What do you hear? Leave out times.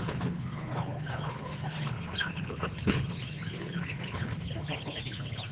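Fighting-breed chickens clucking around their coops.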